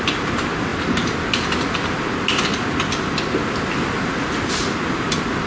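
Computer keyboard keys clicking in an irregular run as a search term is typed, the sharpest keystroke about two and a half seconds in, over a steady low room noise.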